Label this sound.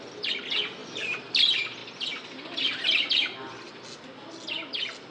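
budgerigar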